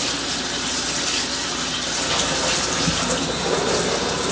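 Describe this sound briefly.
Thick sausage gravy simmering in a cast iron skillet: a steady bubbling hiss with a few sharper pops.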